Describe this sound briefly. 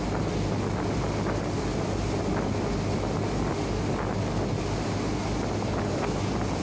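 A boat's engine drones steadily, heard from on board while under way, with wind blowing on the microphone and water rushing past.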